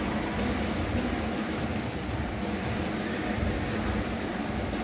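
A basketball being dribbled on a hardwood gym floor during play, with short high sneaker squeaks from players moving on the court.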